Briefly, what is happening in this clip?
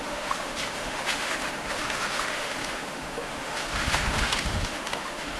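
Small waves lapping and splashing irregularly against a stony rock shoreline, with a faint steady hum in the background.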